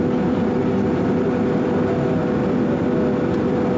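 Steady cabin noise inside an Airbus A310 in flight, heard from a window seat over the wing: an even rush of engine and airflow noise with a constant hum.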